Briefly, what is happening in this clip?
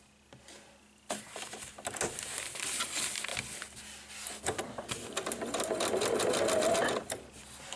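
Electric sewing machine stitching through half-square-triangle foundation paper and fabric with a short stitch length.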